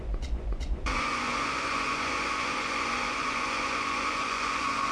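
Handheld stick blender with a chopper bowl, its motor starting about a second in and then running steadily as it blends frozen banana chunks and coconut cream into soft-serve ice cream.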